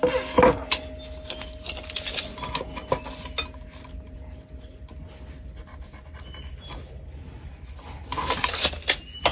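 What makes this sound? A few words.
miter saw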